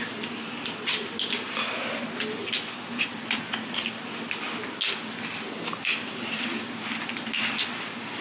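Plastic perm rods being unclipped and pulled from hair: about a dozen irregular, sharp little clicks and snaps as the rod clasps are opened, the loudest around five and six seconds in and again near the end.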